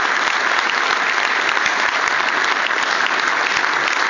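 Audience applauding in a large hall, a dense steady clapping of many hands after a speech ends.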